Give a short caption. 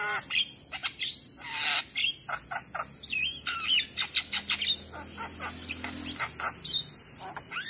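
Javan myna (jalak kebo) singing vigorously: bursts of fast, repeated chattering notes mixed with short whistled glides, with brief pauses between phrases, over a steady high hiss.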